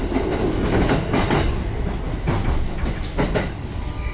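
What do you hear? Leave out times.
Local electric train heard from inside the car: steady rumble with irregular clicks of the wheels over rail joints.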